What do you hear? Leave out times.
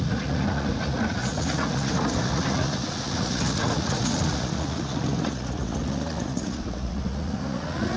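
Fiat-Hitachi W190 wheel loader's diesel engine working under load while its bucket pushes stones and debris along a gravel road, with rocks grinding and crunching under the bucket and chained tyres.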